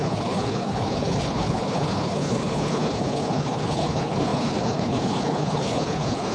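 Board duster rubbed back and forth across a chalk blackboard, erasing the writing: a steady scrubbing noise.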